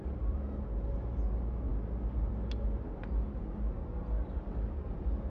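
Steady low outdoor rumble with an even haze over it, broken by two faint short clicks about three seconds in.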